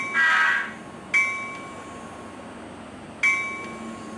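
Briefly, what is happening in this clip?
HO-scale Union Pacific DDA40X model locomotive's onboard sound system blowing its multi-chime diesel horn: two long blasts, one short one.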